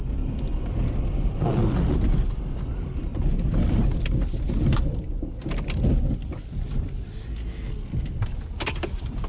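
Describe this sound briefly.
2019 Ford F-350's 6.7-litre Power Stroke V8 turbodiesel running steadily while the truck pushes a snow plow on a pass, with occasional knocks and thumps.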